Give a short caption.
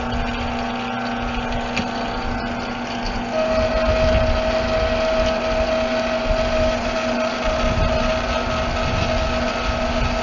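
Metal lathe running with a steady motor hum while a small 3/8-inch boring bar cuts inside the bore of the spinning workpiece.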